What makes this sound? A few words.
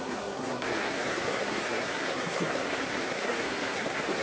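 river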